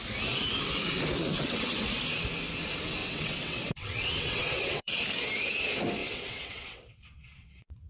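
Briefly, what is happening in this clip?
GMade R1 RC rock buggy driving, its electric motor and gearbox whining in spells as the throttle comes on and off, with short pauses.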